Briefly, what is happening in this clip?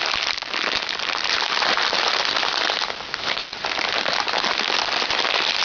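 A crinkly plastic-coated pouch being rubbed, pressed and squeezed by hand: dense, continuous crinkling and crackling.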